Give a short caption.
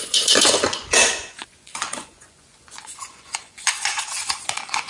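Small plastic containers handled and shaken, with glitter and sequins poured into a glass tray of slime: irregular clicks and taps of the plastic and short rustling pours.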